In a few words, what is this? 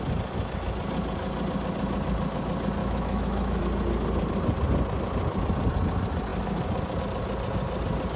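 tractor engine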